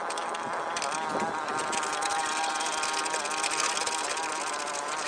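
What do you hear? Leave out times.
Steady insect buzzing with a slight waver in pitch, and faint fine clicking over it.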